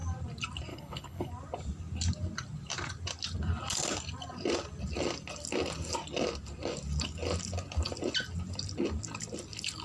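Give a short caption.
Close-up eating sounds of rice and dal eaten by hand: wet chewing and lip smacks as a steady run of short clicks.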